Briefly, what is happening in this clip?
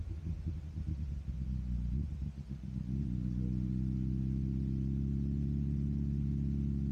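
BMW S1000RR inline-four engine through an M4 aftermarket exhaust.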